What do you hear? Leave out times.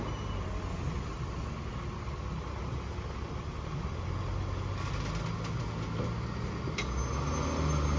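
Diesel engines of heavy multi-axle tipper trucks running under load as the trucks crawl through deep mud. The low engine note rises and falls several times as the drivers work the throttle.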